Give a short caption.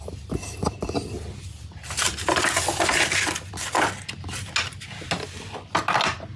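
Plastic wrapping and paper crinkling and rustling as packing material is handled, in irregular spells, with a few sharp clicks and knocks from the plastic carrying case.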